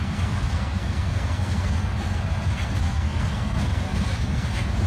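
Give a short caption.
CSX freight train passing on its climb up a mountain grade: a steady, loud, low rumble.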